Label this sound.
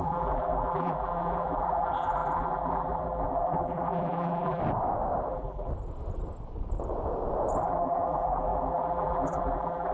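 wind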